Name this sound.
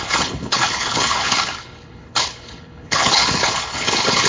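rake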